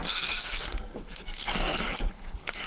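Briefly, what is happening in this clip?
A fishing reel being cranked in several quick spells, its gears whirring and clicking, as a hooked bass is reeled in with some splashing at the surface.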